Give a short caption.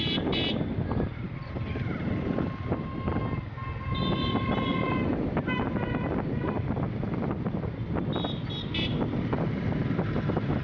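Wind rumbling on the microphone of a moving motor scooter in traffic, with vehicle horns honking several times.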